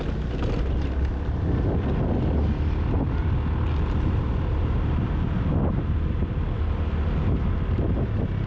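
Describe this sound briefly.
Small motor scooter engine running steadily at low riding speed, with tyre and wind noise as it rides through shallow muddy water.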